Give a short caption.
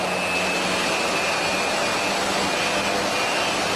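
High-expansion foam generators discharging, a steady rushing noise of air and spray with a faint hum from the generators' fans.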